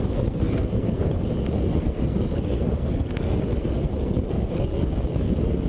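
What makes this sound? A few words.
motorcycle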